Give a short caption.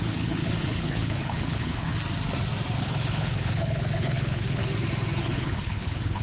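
Steady low engine rumble, as of a motor vehicle running, with a few faint high ticks and chirps over it.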